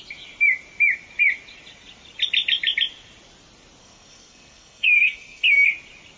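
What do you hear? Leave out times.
Songbirds singing: short, varied phrases of high chirps, sweeping notes and rapid trills.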